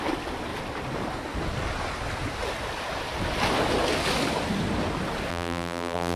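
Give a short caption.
Sea surf and wind buffeting the microphone: a steady rushing noise that swells now and then.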